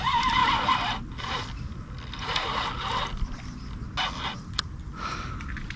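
Fishing reel's drag buzzing in short wavering spells as a hooked carp pulls line off against it during the fight, with a few sharp clicks in between.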